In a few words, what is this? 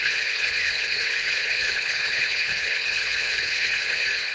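hissing drone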